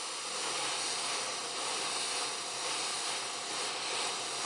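Plasma cutter torch gouging a metal plate in cut mode at 20 amps: a steady, loud hiss of the arc and compressed-air jet blowing molten metal out of the groove.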